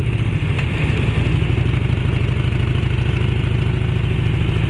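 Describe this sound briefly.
A 1991 Harley-Davidson Electra Glide's 1340 cc Evolution V-twin running while the sidecar rig is ridden, its exhaust going out through a freshly fitted aftermarket fish-tail silencer.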